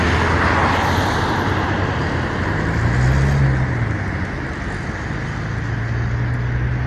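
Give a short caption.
Outdoor city ambience: a steady rush of traffic and wind noise.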